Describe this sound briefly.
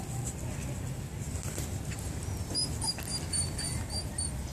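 Puppy whimpering.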